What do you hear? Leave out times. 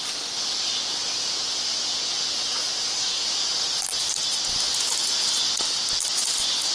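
Steady high drone of a cicada chorus.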